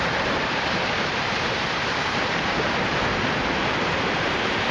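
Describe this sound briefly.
Ocean surf washing onto a sandy beach.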